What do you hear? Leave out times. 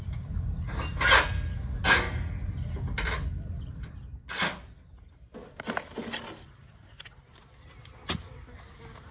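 Two-wheeled metal wheelbarrow pushed over tilled dirt.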